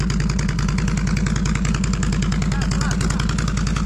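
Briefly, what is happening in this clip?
A Can-Am Renegade ATV's V-twin engine running at low revs as the quad crawls at walking pace. It is steady.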